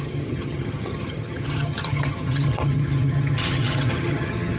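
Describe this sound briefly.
Hands pulling a cardboard sleeve off a small metal-framed loudspeaker and handling it: rustling and a few clicks.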